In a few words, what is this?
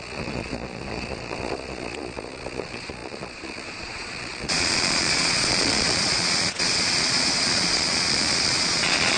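river rapids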